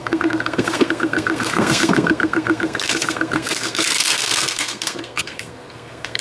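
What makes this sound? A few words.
cardboard box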